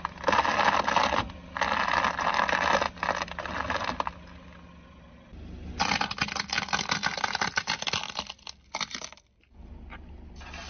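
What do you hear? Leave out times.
A car tyre rolling slowly over objects and crushing them.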